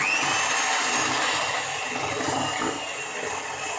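Electric hand mixer switched on, its motor spinning up with a short rising whine and then running steadily as the beaters whip buttercream in a plastic bowl.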